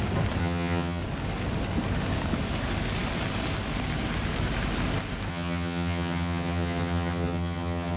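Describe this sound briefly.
Kobelco hydraulic excavator running at a demolition site, its engine rumbling under a steady wash of rain and wind noise.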